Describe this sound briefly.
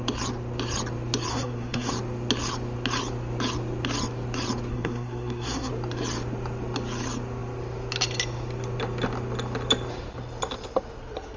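Flat hand file stroking across a driveshaft yoke, dressing down high spots.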